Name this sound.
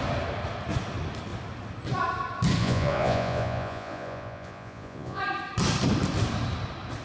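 volleyball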